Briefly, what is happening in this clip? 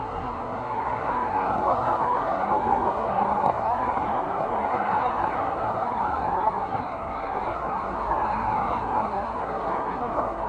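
Road traffic passing through an intersection.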